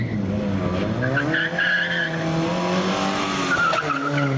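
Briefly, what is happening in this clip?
Fiat Cinquecento rally car's engine revving hard, its pitch climbing and dropping again and again as it is driven flat out through tight corners, with short tyre squeals in between.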